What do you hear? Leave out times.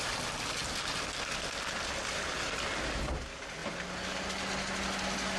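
Vehicle passing slowly at close range over steady outdoor traffic noise.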